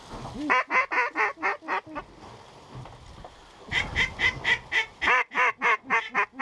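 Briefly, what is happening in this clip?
Mallard hen quacks in rapid strings, loud and close, most likely a hunter working a mallard duck call.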